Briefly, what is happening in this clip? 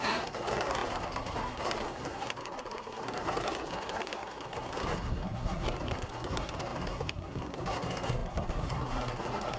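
Steady heavy rain falling on pavement.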